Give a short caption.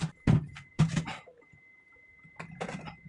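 Irregular knocks and taps of tiling work as a large ceramic wall tile is tapped and pressed into its adhesive bed and checked with a spirit level.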